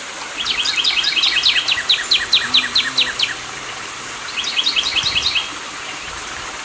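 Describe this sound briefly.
Songbirds singing over a steady outdoor hiss.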